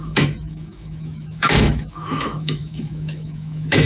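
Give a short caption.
Screwdriver prying and knocking at the plastic of a VW Golf door mirror housing.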